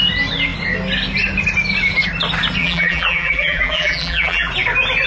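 Many caged greater green leafbirds (cucak ijo) singing at once: a dense, unbroken, overlapping stream of chirps, trills and whistles.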